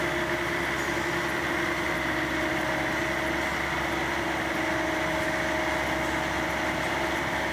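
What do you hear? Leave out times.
Bobcat skid-steer loader's engine running steadily under load while it carries a heavy pallet on its forks, heard from the operator's seat.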